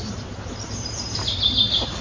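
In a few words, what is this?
bird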